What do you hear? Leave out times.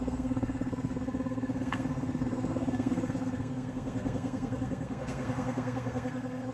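A small engine idling steadily with an even pulse.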